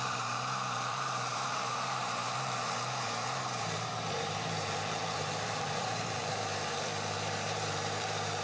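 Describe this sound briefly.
International Harvester farm tractor's diesel engine running hard under full load while it drags a weight-transfer pulling sled.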